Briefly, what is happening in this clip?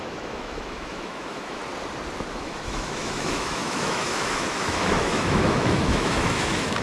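Sea surf washing in among shoreline rocks, with wind on the microphone.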